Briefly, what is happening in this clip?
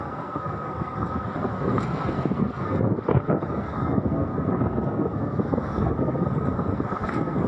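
Road and wind noise from a vehicle driving at a steady speed.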